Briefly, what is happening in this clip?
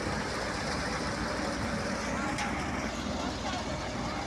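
Massey Ferguson 245 DI tractor's three-cylinder diesel engine running steadily while powering a threshing machine, giving a continuous even mechanical noise.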